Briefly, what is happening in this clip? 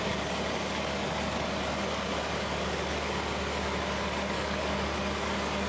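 John Deere 4230 tractor's diesel engine running steadily at a constant speed, heard up close by the engine bay.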